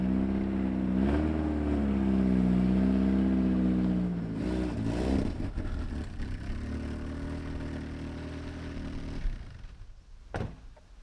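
BMW E36 car engine running just after starting, revved up twice, then held steady before fading away; a single clunk near the end.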